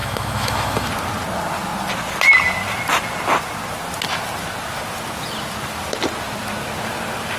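Sharp, isolated knocks of a softball drill, a ball striking bat or glove. The loudest comes about two and a half seconds in and carries a brief metallic ring, and a few smaller knocks follow later.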